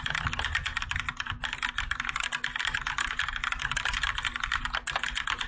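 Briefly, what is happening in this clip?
Continuous typing on a Keychron K4 mechanical keyboard with Gateron Yellow linear switches and stock ABS keycaps: a dense run of key clacks with a few brief pauses.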